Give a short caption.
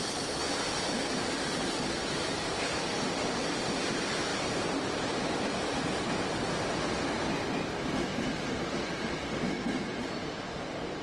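Subway train running through an underground station: a steady, continuous rolling noise.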